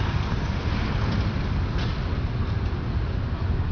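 City street ambience: a steady rumble and hiss of traffic and passers-by, with wind buffeting the microphone.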